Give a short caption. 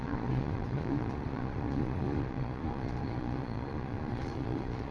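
Running noise inside a moving train carriage: a steady rumble of wheels on rails.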